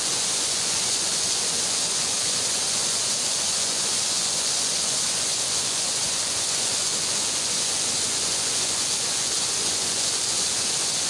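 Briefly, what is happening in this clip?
Small waterfall in a hill stream: a steady rush of white water cascading over rocks.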